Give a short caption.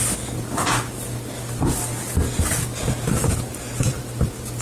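Hands handling sticky slime and small plastic containers: a string of short clicks, squelches and knocks.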